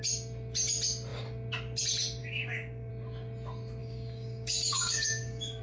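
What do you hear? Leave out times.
Hatchling Moluccan cockatoo squawking from its shell: short, harsh calls in quick groups, over the steady hum of the incubator's fan.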